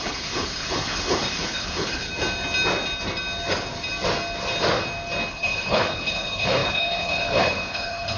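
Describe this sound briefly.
Durango & Silverton K-36 steam locomotive No. 481 moving slowly past: exhaust chuffs over a steady hiss of steam, the chuffs spacing out as it slows.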